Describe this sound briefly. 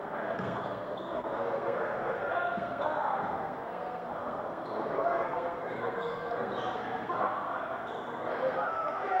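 Basketball being dribbled on a hardwood gym floor during play, with sneakers squeaking and a crowd's chatter carrying through the hall.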